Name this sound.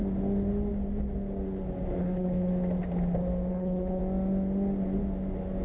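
car engine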